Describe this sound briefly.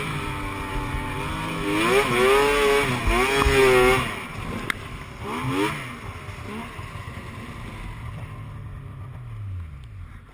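Yamaha snowmobile engine running at speed.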